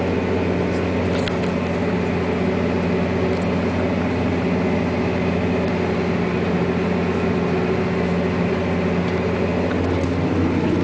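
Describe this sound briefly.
Massey Ferguson 8480 tractor's diesel engine running steadily under load, heard from inside the cab while it pulls a power harrow and seed drill.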